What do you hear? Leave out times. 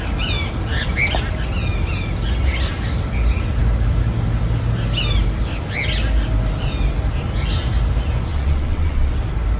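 Small birds chirping.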